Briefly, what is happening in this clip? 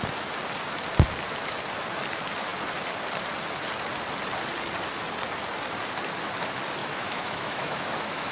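Steady rain falling.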